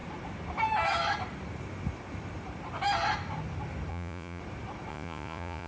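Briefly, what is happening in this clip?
Roosters calling.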